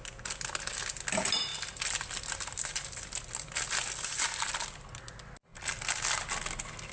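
Foil-lined plastic biscuit packets crinkling and tearing as they are ripped open by hand, a dense irregular crackle. The sound cuts out for an instant about five and a half seconds in.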